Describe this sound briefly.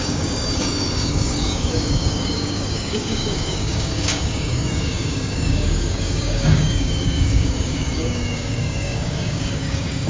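Samsung ecobubble 8 kg front-loading washing machine in its wash cycle: the drum motor runs with a steady hum and a faint, slightly rising whine.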